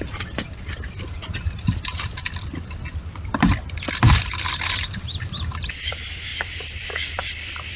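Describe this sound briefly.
Audio recorded by a trail camera at a feeder site. In the first part there are scattered light clicks and rustles.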